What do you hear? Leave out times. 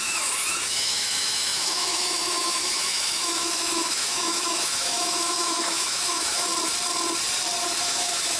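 Corded electric chainsaw cutting through a thick wooden slab along a curved line.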